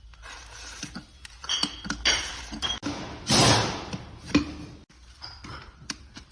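Metal tools and parts of a metal air-operated double diaphragm pump clinking and scraping as it is taken apart by hand, with a louder scrape about three and a half seconds in.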